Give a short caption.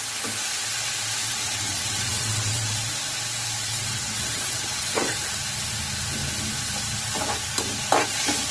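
Chopped onion and garlic sizzling in hot mustard oil in a steel kadhai. A perforated steel spoon stirs them, with scattered scrapes and taps against the pan.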